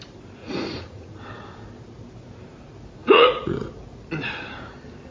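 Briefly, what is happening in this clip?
A man hiccuping a few times.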